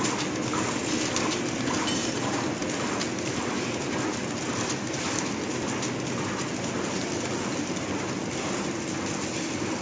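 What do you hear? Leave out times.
Plastic bag side sealing machine running, a steady mechanical clatter with a regular rhythm of repeating strokes.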